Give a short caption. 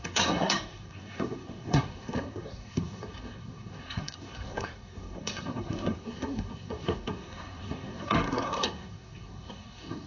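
Foosball table in play: irregular sharp knocks and clacks of the ball being struck by the rod-mounted players and hitting the table's sides, with the rods sliding and rattling.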